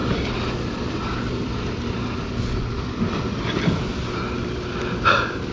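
A steady low engine drone, with a few faint short knocks and one brief louder sound about four and a half seconds in.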